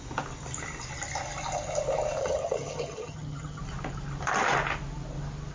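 A drink being poured from a plastic pitcher into a glass, a steady pour lasting a couple of seconds. A short, louder noise comes nearly four and a half seconds in and is the loudest moment.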